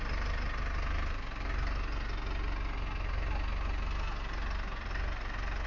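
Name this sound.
tractor engine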